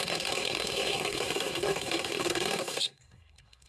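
Cordless drill running with its bit grinding into a pop rivet in a car's steel door frame, drilling the rivet out. It stops abruptly about three seconds in.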